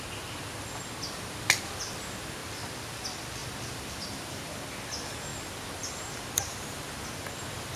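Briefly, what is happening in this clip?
Female flowerpecker giving short, high chirps at irregular intervals, with a couple of quick trilled runs, over a steady low background hum. A few sharp clicks stand out.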